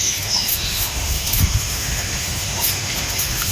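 Small birds chirping: a few short, high, downward-sliding chirps, over a steady low rumble.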